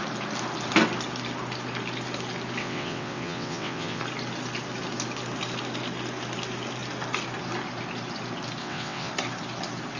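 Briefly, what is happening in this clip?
Cooking sounds: a pan of water boiling with baby corn, and a fish sizzling as it deep-fries in oil, a steady bubbling hiss.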